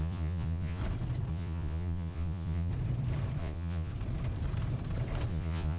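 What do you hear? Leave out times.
Inside the cabin of a 1996 Mercury Mystique driving along a gravel road: a steady low rumble of engine and tyres, with a few faint clicks from the road surface.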